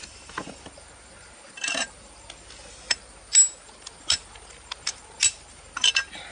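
Cooked crab shell being cracked and snapped apart by hand: a series of sharp cracks and crunches, the loudest about three and a half seconds in.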